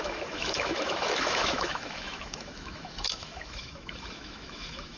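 Rushing river water, fuller for the first two seconds and then softer, with a light click under a second in and a louder, sharp click a little after three seconds.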